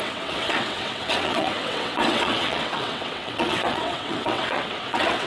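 Wooden spatula stirring chopped vegetables frying in an earthenware clay pot, with irregular scrapes and knocks against the pot over a steady sizzle.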